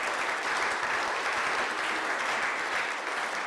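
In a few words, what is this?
applause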